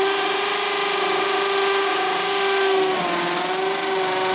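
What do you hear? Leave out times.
Corded electric drill running under load, drilling down into a chimney top, a steady whine that wavers slightly in pitch.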